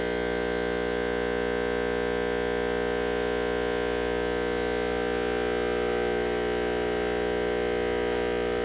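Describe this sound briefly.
Electric ground fogger running, a loud, steady drone with many overtones.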